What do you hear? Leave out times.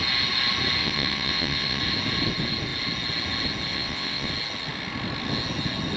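Wind rushing over a GoPro Hero 9's microphone on a road bike at speed, with tyre hiss on wet asphalt.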